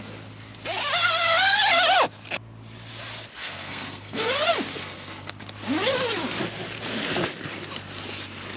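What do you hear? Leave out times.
Tent door zipper being pulled in several quick strokes, each a rasping sweep that rises and falls in pitch.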